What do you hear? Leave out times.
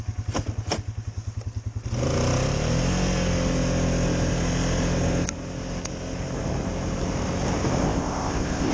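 Polaris Sportsman 570 ATV's single-cylinder engine running under way, heard from the rider's seat.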